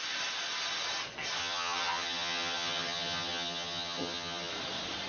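Steady hiss of compressed air from a stopped streetcar's air brake system, with a brief break about a second in and a knock near the end.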